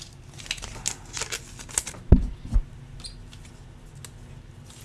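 Trading cards and their packaging being handled on a tabletop: light clicks and rustles, with one dull thump about two seconds in and a smaller knock just after.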